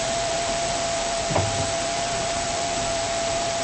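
Steady recording hiss with a thin, steady hum, and a single soft click about one and a half seconds in.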